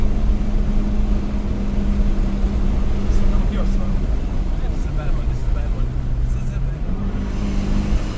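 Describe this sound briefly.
Car engine and road noise heard from inside the cabin while driving on a race track: a steady engine drone over a constant rumble.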